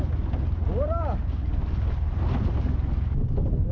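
Wind buffeting the microphone with a heavy, steady low rumble, and one short vocal call about a second in.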